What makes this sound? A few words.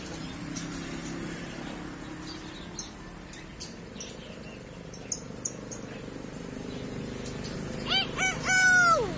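myna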